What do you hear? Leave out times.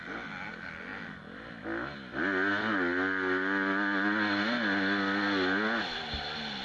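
2018 Honda CRF250 single-cylinder four-stroke motocross engine, heard from on board, revving hard and backing off again and again as it is ridden round the track. Its pitch climbs and drops with each throttle opening and gear change, with several long loud full-throttle pulls between quieter off-throttle stretches.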